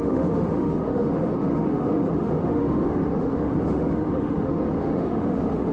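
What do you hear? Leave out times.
Steady cabin noise of an Airbus A320-family airliner in cruise, heard from inside the cabin: an even rush of airflow and jet engines with a constant hum, unchanging throughout.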